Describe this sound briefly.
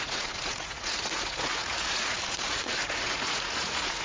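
Clear plastic bag crinkling and rustling as it is pulled off a sandbag, with scattered sharper crackles.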